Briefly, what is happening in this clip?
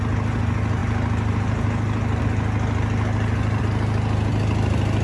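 A small river boat's engine running steadily underway, a loud, even low hum over the rushing noise of the wake.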